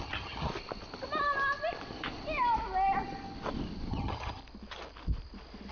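Footsteps of a child running across grass, a quick run of soft thuds. Two high-pitched calls ring out, about one and two and a half seconds in.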